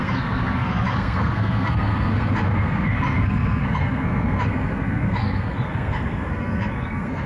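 Geese calling with short, faint honks now and then, over a low steady rumble.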